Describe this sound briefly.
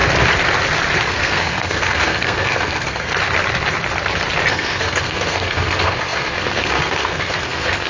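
Raw chicken being threaded onto metal skewers over metal trays: soft handling sounds and small scattered clicks over a steady background hiss.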